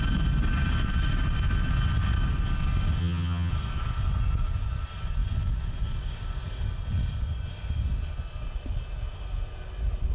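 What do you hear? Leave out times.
Airliner engines.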